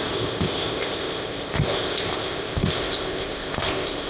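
Vegetables cooking faintly in lidded skillets on the stove: a low steady hiss with a soft click or pop about once a second.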